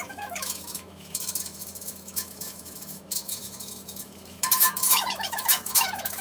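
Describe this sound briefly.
Painted metal pool-table frame parts being handled and fitted together: scattered metal knocks and clinks.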